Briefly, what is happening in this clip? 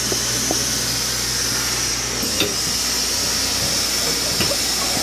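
Compressed air rushing through the air pressure hose into the piping for a clearing shot.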